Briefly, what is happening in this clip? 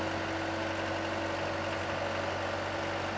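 Bobcat 853 skid steer's diesel engine running steadily.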